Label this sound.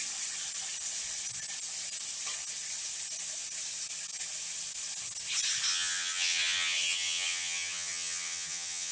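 frying meat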